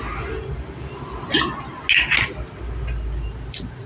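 A few short, sharp clicks and knocks in a quiet small room, the loudest a close pair about two seconds in: a glass bottle being lowered and set down after a drink.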